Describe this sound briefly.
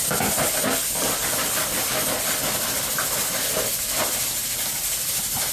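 Stovetop pressure cooker on a gas burner, hissing steam steadily.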